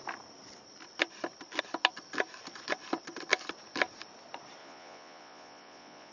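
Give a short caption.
Kitchen knife cutting vegetables into strips on a cutting board.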